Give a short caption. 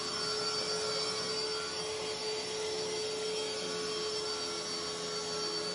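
Fantom Fury upright vacuum cleaner running on carpet: a loud, steady, squealing whine made of several held tones over a rushing hiss. Its motor is worn out, shot in the owner's words.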